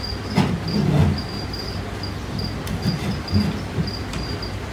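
A cricket chirping steadily in short, high pulses, about two to three a second. Under it come a few sharp clicks and some rustling as a wooden branch perch is handled against the terrarium.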